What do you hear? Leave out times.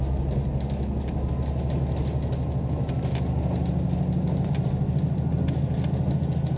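Diesel railcar heard from inside the cabin while under way: a steady low engine drone with running noise.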